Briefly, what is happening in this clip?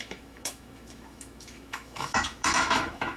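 Wooden spoon knocking and scraping against a ceramic plate and an instant noodle cup.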